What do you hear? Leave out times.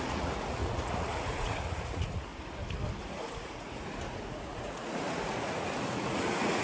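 Small waves washing up and back over a sandy shore.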